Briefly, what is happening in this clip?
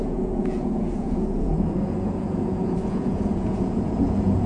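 Interior sound of a LiAZ 6213.22 articulated city bus underway: steady engine and road noise with a low rumble, and a few faint rattles and clicks.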